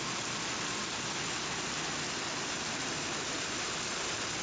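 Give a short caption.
Heavy rain pouring steadily while truck engines run as trucks drive through flood water on the road.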